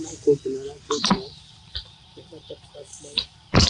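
A low voice briefly in the first second, then two sharp cracks, one about a second in and one just before the end, the second the loudest.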